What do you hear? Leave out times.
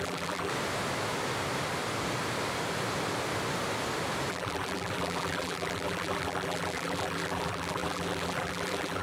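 Steady tropical rain falling onto grass and a leafy shrub.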